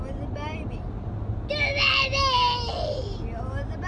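A young child's high-pitched voice, faint at first and then louder with sliding, falling pitch from about two seconds in, over the steady low rumble of a car on the road.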